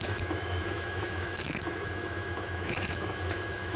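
Electric stand mixer running steadily, its beater working a thick cake batter in a glass bowl. A handful of short, sharp clicks and knocks sound over the steady hum.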